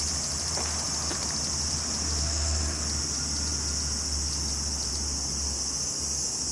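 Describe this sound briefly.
Steady, high-pitched chorus of insects in the trees, unbroken throughout.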